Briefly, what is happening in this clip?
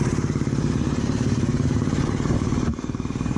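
Bajaj Pulsar 180's single-cylinder engine pulling away and accelerating along the road.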